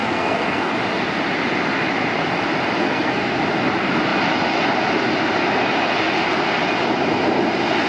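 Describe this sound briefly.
Boeing 767-300ER's twin turbofan engines spooling up to takeoff power.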